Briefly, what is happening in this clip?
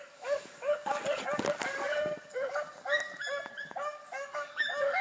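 A pack of hounds baying on a running track, many voices overlapping in a near-constant chorus.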